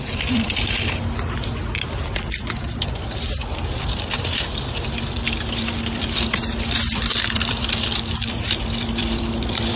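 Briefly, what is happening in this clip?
Soft rustling and scattered small clicks and taps.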